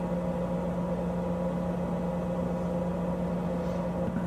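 Steady mechanical hum with a constant low tone over a faint even hiss, heard from inside a truck camper.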